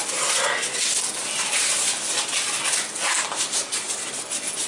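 Rustling and crinkling of a Timberland waterproof jacket's shell fabric as hands handle and shift it, with one sharper crackle a little past halfway.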